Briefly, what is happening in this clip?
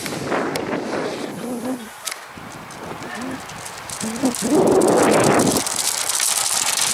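Small black-powder model rocket motor, an A8-3 by the flyer's reckoning, firing at liftoff.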